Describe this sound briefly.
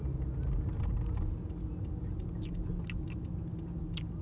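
Car cabin noise while riding.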